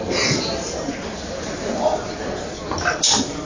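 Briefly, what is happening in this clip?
Pool balls clacking together as a rack of ten-ball is set up by hand.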